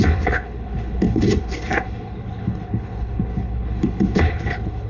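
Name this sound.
knife cutting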